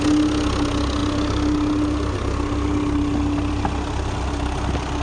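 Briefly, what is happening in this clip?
Old diesel tractor engine running steadily under load as it pulls a disc implement through rice stubble.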